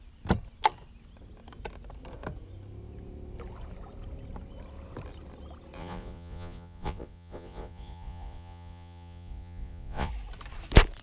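Electric trolling motor of a bass boat humming low and steady, with a faint whine. Scattered sharp knocks and clicks from the angler's gear and the boat deck come over it; the loudest is a single knock about a second before the end.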